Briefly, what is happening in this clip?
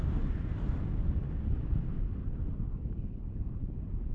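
Airflow buffeting the microphone of a pole-mounted action camera in tandem paragliding flight: a loud, gusty low rumble.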